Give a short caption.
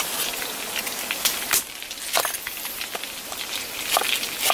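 Knife chopping and slicing an onion on a wooden chopping board: irregular sharp knocks over a faint steady hiss.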